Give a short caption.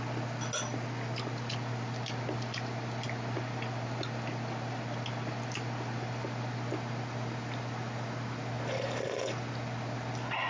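Metal spoon clinking and scraping against ceramic bowls and an earthenware pot in scattered light clicks.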